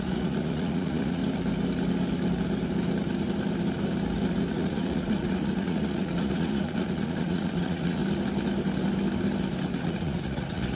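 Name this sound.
car engine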